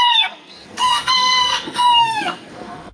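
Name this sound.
rooster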